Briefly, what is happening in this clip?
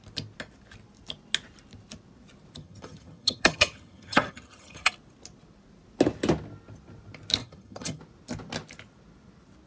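Hands poking, pressing and stretching a sticky yellow slime: irregular wet pops, snaps and crackles.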